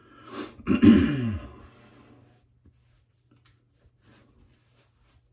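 A man's short throat-clearing grunt about a second in, falling in pitch. Faint soft taps and rustles of a washcloth against the face follow.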